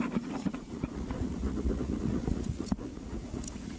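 Rumbling handling and rustling noise from a body-worn camera pushing through leafy undergrowth, uneven and low, with one sharp click about three seconds in.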